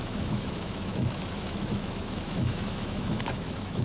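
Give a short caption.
Heavy rain on a vehicle, heard from inside, as a steady wash of noise.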